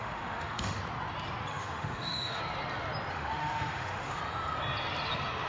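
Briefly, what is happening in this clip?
Echoing din of a busy indoor volleyball tournament hall: volleyballs being hit and bouncing on many courts.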